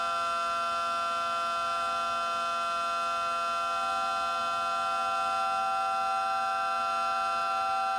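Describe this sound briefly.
3D-printed miniature Federal Signal SD10 siren with a 12/9-port rotor, running at full speed on a regulated 5 volts and sounding a steady two-tone chord at a held, slightly lowered and more realistic pitch.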